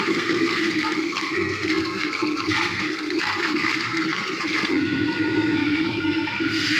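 A steady low hum of kitchen background noise; about six and a half seconds in, oil with chopped scallion, garlic and chilli starts sizzling in a wok.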